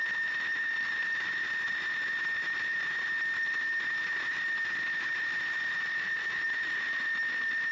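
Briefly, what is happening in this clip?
Fighter jet engine whining steadily at a high pitch over a rushing hiss.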